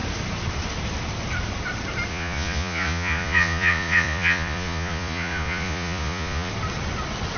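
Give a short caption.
Flock of wild turkeys calling: scattered short calls.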